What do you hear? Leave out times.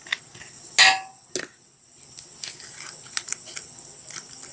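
Hand squishing and kneading sticky slime with dishwashing liquid just poured in, in a plastic tub: scattered small clicks and pops.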